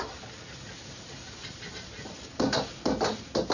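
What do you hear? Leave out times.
Fried rice sizzling in a wok on a gas burner, with a metal ladle clanking and scraping against the wok in irregular clusters of sharp strikes.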